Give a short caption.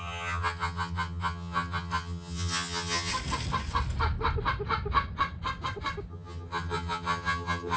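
Backyard chickens clucking in dense runs of short, rapid clucks.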